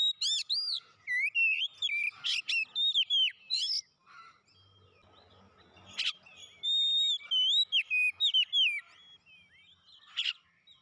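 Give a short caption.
Oriental magpie-robin singing.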